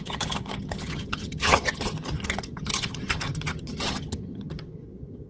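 Foil wrapper of a Pokémon TCG booster pack being torn open and crinkled by hand: a run of crackles and rustles that dies away about four seconds in.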